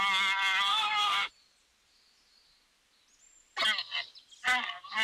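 Alpacas giving wavering alarm calls: one long call that breaks off a little under one and a half seconds in, then after a pause a string of short calls near the end.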